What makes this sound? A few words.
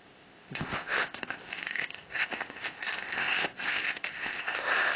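plastic bag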